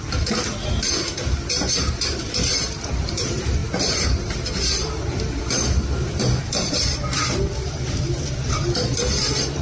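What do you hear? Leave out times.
A metal spoon scraping and clinking against the inside of a pressure-cooker pot, stirring sliced onions in oil.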